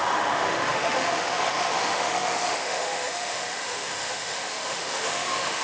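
Minimotos (pocket bikes) with small two-stroke engines buzzing at high revs around the track. The engine note sags, then climbs again about four and a half seconds in as a rider accelerates.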